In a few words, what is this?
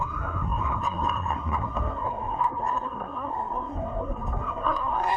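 screaming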